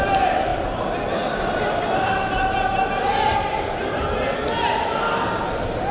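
Greco-Roman wrestlers grappling standing: feet thudding and hands slapping on the mat in scattered knocks, with voices calling out over them.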